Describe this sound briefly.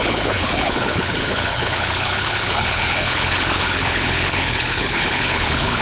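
Police motorcycle engine running as the bike rides along.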